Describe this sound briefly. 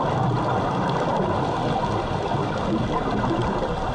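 A scuba diver breathing through a regulator underwater, four slow breaths. Each inhale is a short hiss, and each exhale is a longer, louder rush and gurgle of bubbles.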